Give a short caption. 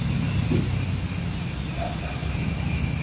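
Insects chirping in a steady, even series of short high-pitched pulses, over a low steady hum.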